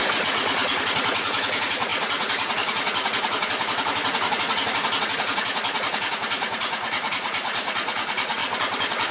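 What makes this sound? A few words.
small engine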